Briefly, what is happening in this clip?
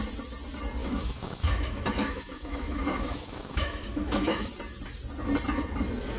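40 lb lifting chains hung on a loaded barbell clinking and rattling through repeated fast deadlift reps, with the plates knocking down on the rubber pads between pulls.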